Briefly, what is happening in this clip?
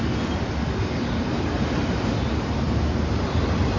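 Double-stack container cars of a freight train rolling past on steel rails.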